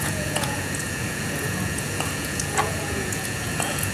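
Serrated knife cutting and scraping raw chicken wing meat back from the bone on a wooden chopping board: faint wet squishing with scattered small clicks.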